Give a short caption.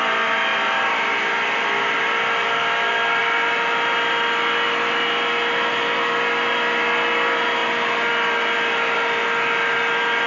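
Chilli grinding machine (a pulverizer with a cloth collection bag) running loudly and steadily while grinding red chillies into chilli powder, a constant mechanical whine made of several held tones.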